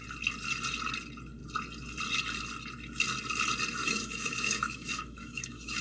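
Water sloshing and splashing in a household sewer drain, with irregular louder splashes. Those who hear it liken it to someone wading through shin-deep water.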